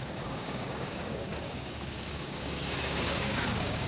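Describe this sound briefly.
Steady low drone of an engine running nearby, like a motor vehicle.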